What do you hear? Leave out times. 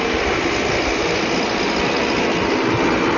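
Fiat 640 tractor's four-cylinder diesel engine running steadily under load while pulling a Raja plough through the soil, heard up close from the tractor.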